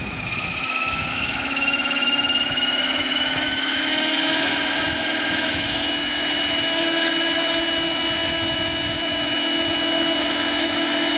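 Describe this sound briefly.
Radio-controlled scale Bell 429 model helicopter spooling up.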